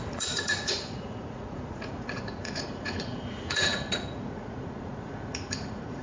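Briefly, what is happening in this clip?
High-carbon-steel specimen rod clinking against the steel Johnson shear tool as it is slid into the tool's holes.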